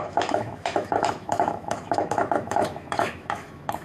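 A utensil stirring wet bread dough in a glass mixing bowl, knocking and scraping against the glass in a steady rhythm of about three to four strokes a second.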